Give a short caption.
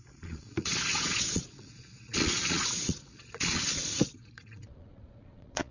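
Sink cleaning.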